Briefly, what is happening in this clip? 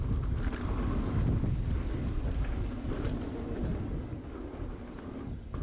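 Wind buffeting the microphone over the rumble of a mountain bike rolling down a dry dirt trail.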